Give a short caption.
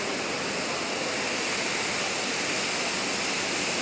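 Steady rushing roar of a large fire test: a burning office workstation fed by a heptane spray burner, under a laboratory exhaust hood. A few sharp pops and cracks come through.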